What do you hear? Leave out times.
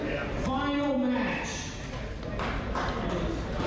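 Voices and chatter echoing in a large gym hall.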